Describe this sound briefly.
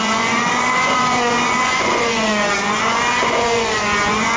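A couple of clicks.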